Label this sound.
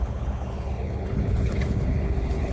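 tractor engine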